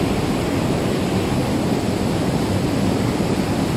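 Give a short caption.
Mountain stream rushing over boulders as white water in a narrow limestone gorge, a steady roar of water.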